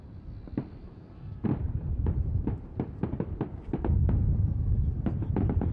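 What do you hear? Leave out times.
Fireworks bursting overhead.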